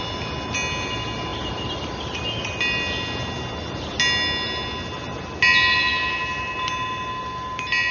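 Wind chimes ringing: a struck metallic chime sounds every second or two, each strike leaving several high pitches to ring and die away. A faint steady tone lies underneath.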